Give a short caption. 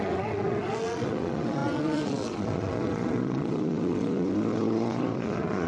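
Engines of several cars and motorcycles revving and accelerating at once, their notes rising and overlapping without a break.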